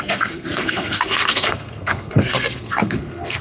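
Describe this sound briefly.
Classroom sounds while students copy notes: scattered taps, clicks and rustles of pencils, paper and people shifting.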